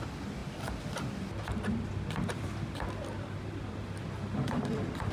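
Kitchen clatter: a dozen or so irregular sharp clicks and clinks, a few with a short ring, over a steady background hum.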